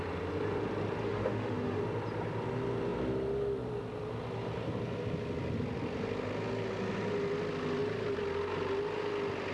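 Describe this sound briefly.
Engines of off-road 4x4 vehicles running as they work over rough grassy slopes and dirt tracks.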